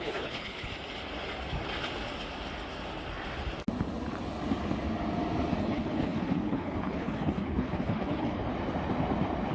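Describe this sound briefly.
Express passenger train coaches running past at speed: a continuous rush with wheels clattering over the rail joints.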